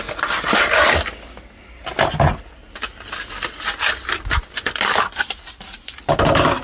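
Cardboard box and clear plastic tray of a Logitech G502 Hero gaming mouse being opened and handled: irregular rustling and scraping with sharp plastic clicks, the loudest a snap about two and a half seconds in.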